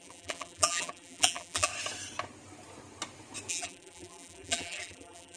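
Metal spoon scraping and clinking irregularly against a stainless steel pot while stirring flaked dried fish, onion and garlic as they sauté, over a light sizzle. The sharpest clink comes about a second in.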